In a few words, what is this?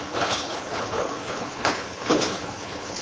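induction cooktop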